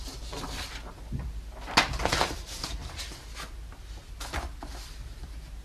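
Sheets of paper rustling and sliding as printed photographs are handled on a worktable: soft rustles, then a sharper click and rustle about one and a half seconds in and another about four seconds in.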